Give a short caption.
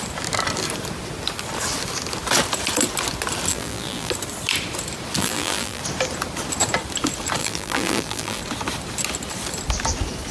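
Metal detector gear being handled during a coil swap: scattered light clicks, taps and rustles.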